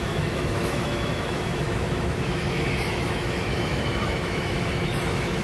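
Robotic trim router cell running: a steady mechanical rumble with a low hum as the six-axis robot arm moves the router spindle, with a faint tick about every two seconds.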